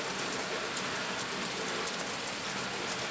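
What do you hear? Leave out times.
Steady rain falling: an even hiss dotted with many small drop ticks, unchanging throughout.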